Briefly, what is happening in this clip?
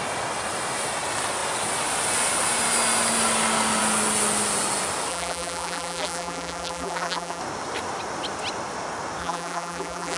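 Radio-controlled P-51 Mustang model plane flying high overhead.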